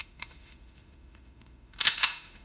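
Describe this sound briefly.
Star Model BM 9mm pistol being dry function-tested.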